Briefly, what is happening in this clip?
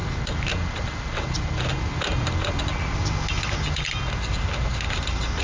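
A hand nut driver clinking against the bolts and steel cover plate of a small single-cylinder Kohler engine as the plate's 1/4-inch bolts are worked loose. Irregular sharp metallic clicks sound over a low steady hum.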